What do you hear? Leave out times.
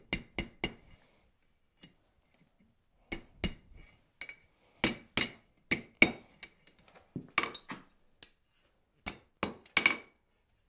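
Hand hammer striking a red-hot steel bar on an anvil as the bar is forged and bent into a hooked handle bale.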